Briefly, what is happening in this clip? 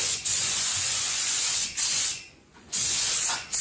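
Gravity-feed compressed-air spray gun hissing as it lays a light first coat of clear coat onto a car fender.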